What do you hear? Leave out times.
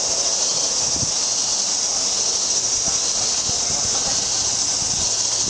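A steady high-pitched hiss that keeps an even level throughout.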